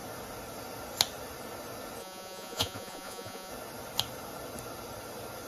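Kitchen scissors snipping through raw chicken wings around the bone: four sharp snips about a second and a half apart, over a steady low hiss.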